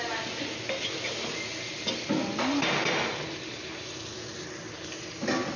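Chicken sizzling in a pot while a wooden spoon stirs and scrapes it, with a steady hiss throughout. The spoon knocks sharply against the pot twice about two and a half seconds in, the loudest sounds, and once more near the end.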